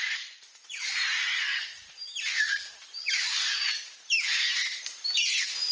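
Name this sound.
animal calls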